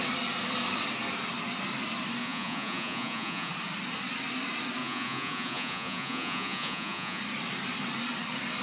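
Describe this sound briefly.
Vacuum cleaner running steadily with a faint high whine.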